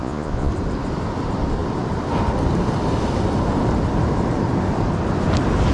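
Wind buffeting the microphone over the rush of ocean surf: a steady low noise with no distinct events.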